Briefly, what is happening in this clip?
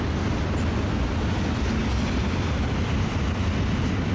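Freight train of tank cars rolling past, a steady loud rumble of wheels on rail.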